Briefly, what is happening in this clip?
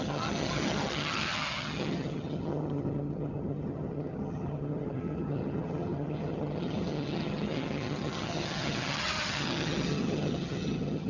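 Racing motorcycle engines running at speed as bikes go past on the track. The sound comes in several waves that swell and fade, with wind buffeting the microphone.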